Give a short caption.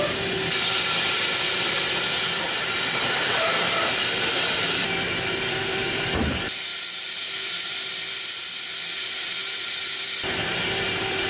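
Mazak Integrex i-100ST CNC mill-turn centre machining metal under coolant: a steady spray hiss with a low, constant hum from the machine.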